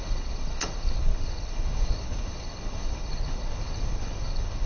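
Insects chirping in a steady, pulsing high trill over a low wind rumble, with one faint, short click about a second in.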